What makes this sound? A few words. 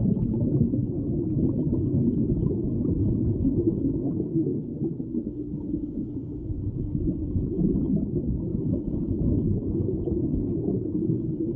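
underwater ambience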